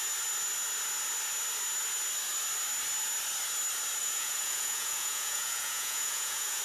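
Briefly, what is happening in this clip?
Homemade leaf blower running steadily: a high, constant motor whine over a rush of blown air.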